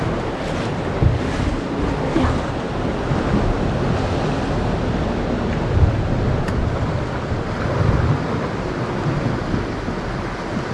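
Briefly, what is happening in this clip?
Wind buffeting the microphone over the wash of sea waves on a rocky shore.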